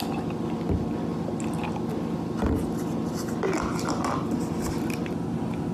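Cold brew coffee poured from a bottle over ice in a glass mason-jar mug, with the ice crackling and a few knocks as the bottle and jar are handled on the counter, the loudest about two seconds in. A steady low hum runs underneath.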